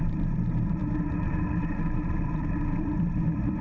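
Outboard engine of a rigid inflatable boat running steadily at speed, with the rush of water and wind over it.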